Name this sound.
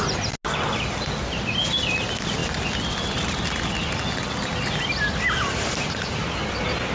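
hoopoe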